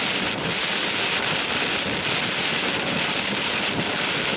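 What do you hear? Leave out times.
Heavy rain pounding on a car's roof and windshield, heard from inside the cabin as a steady, loud hiss.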